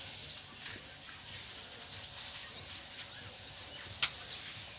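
Steady low background noise with a single sharp clink of kitchen utensils about three and a half seconds in.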